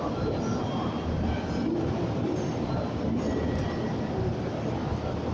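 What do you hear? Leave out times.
Meitetsu 3150 series electric railcars rolling along the track as they are towed in delivery, with a steady rumble of wheels on rail. A few brief, faint squeals come through.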